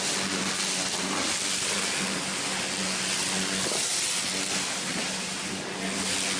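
Pressure washer jet spraying water onto a painted carved wooden statue: a steady high hiss of spray that swells and dips as the jet moves over the wood, loudest about halfway through, with a steady low hum underneath.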